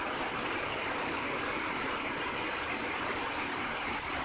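Long-arm industrial sewing machine running steadily as it stitches binding tape onto fabric, an even continuous noise, with two short sharp clicks near the end.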